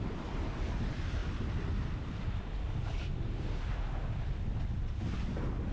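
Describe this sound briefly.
Strong wind buffeting the microphone over rough seas, with waves washing and splashing against a boat's hull.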